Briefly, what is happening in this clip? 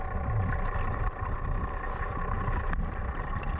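Underwater recording of a boat's motor humming steadily overhead.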